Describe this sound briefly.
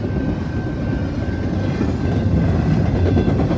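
Canadian Pacific double-stack intermodal freight train passing at speed: a steady rumble and clatter of wheels on the rails, with a thin steady high tone over it.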